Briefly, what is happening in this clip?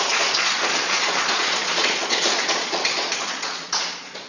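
A small audience applauding.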